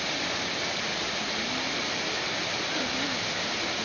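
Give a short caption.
Narrow waterfall pouring down a rock face and splashing onto stones: a steady, unbroken hiss of falling water.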